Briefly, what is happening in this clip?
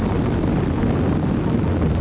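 Aviat Husky's piston engine and propeller running close by, with a rush of air over the microphone.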